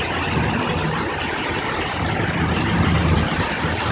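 Low rolling thunder after a lightning flash, the rumble swelling and fading a few times over a steady hiss of rain.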